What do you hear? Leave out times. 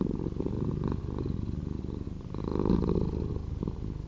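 Domestic cat purring.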